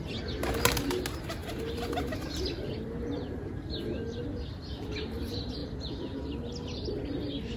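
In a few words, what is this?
pigeon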